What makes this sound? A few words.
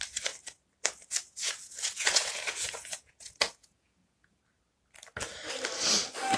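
paper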